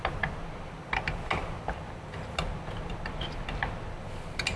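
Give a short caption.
Light, irregular clicks and taps of small metal hardware as bolts are handled and fitted into a motorcycle fairing's mounting plate, about a dozen in all.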